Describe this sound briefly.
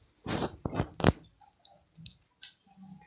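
Cats crunching dry kibble from plates: small, irregular, crisp clicks of chewing.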